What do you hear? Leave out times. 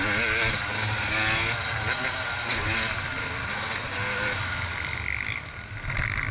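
Yamaha YZ250 two-stroke motocross engine revving hard and dropping off again and again as the bike is raced round the dirt track, its pitch sweeping up and down with each throttle blip and gear change, heard close up from a helmet-mounted camera.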